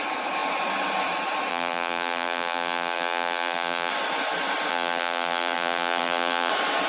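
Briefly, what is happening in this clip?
Small hair dryer with a metal nozzle blowing steadily onto a phone screen to soften the display adhesive, with a faint steady whine.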